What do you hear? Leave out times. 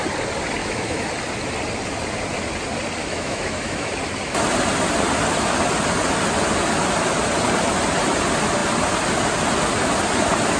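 A small forest brook rushing over riffles and small cascades, a steady rush of water.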